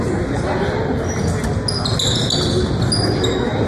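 Murmur in a large gym, with a few short high squeaks of sneakers on the hardwood court about one and a half seconds in.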